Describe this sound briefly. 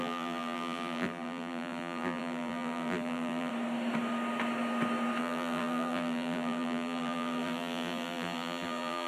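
Eureka AirSpeed Exact bagless upright vacuum cleaner running on a rug: a steady motor hum and hiss.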